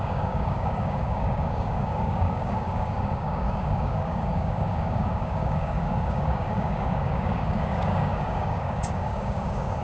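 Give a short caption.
Subway train running steadily through a tunnel, heard from inside the car: a continuous low rumble of wheels on rails with a steady hum above it.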